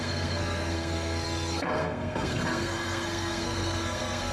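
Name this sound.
plow hydraulic pump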